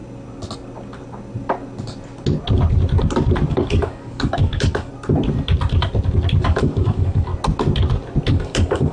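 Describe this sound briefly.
Typing on a computer keyboard.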